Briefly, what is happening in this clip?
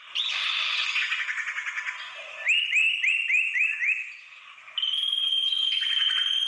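Common iora (sirtu) calls played as a bird-lure recording, in a repeating cycle.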